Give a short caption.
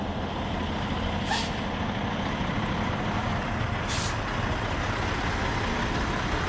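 Semi-truck diesel engine idling steadily while air is put to the trailer's brake lines, with several short air hisses.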